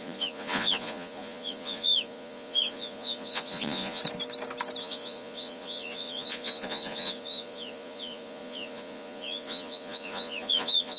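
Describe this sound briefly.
Quail chicks peeping: quick runs of short, high, falling chirps, over a steady low hum from the incubator.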